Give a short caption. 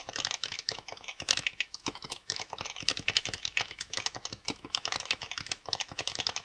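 Happy Hacking Keyboard being touch-typed fast, a dense run of keystrokes broken by a few short pauses, picked up by a smartphone headset microphone.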